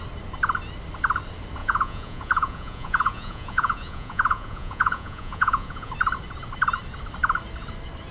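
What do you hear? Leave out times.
Green-billed malkoha at its nest.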